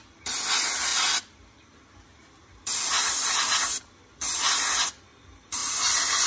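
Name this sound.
airbrush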